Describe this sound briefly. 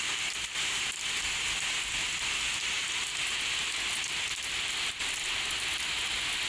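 Heavy rain from a cyclonic storm falling steadily: a dense, even hiss with the sharp ticks of single drops striking close by.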